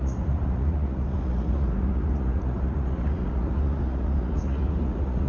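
Steady low outdoor rumble on the microphone, with a couple of faint clicks.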